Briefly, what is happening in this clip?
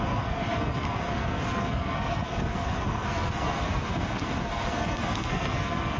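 Wind rushing over the microphone of a camera on a road bike descending at 35–45 km/h, with steady tyre and road rumble.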